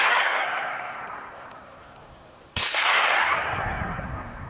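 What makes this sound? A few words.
rifle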